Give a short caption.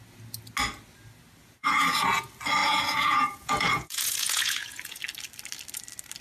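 Butter sizzling in a hot nonstick skillet while a spatula scrapes and stirs it around the pan, with a knock or two against the pan.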